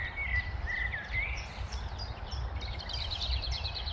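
Songbirds singing: a few whistled notes, then a fast, high, trilling run of chirps in the second half, over a steady low rumble of wind.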